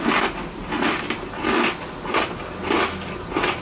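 A person chewing a thick-cut potato crisp with the mouth closed: about six crunches at an even pace.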